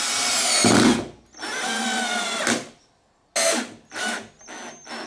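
Cordless drill driving wood screws into countersunk holes in a wooden block. It makes two long runs with the motor pitch climbing, then a few short bursts as the screw heads are snugged down flush.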